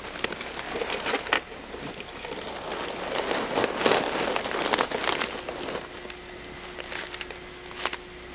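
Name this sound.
leaf litter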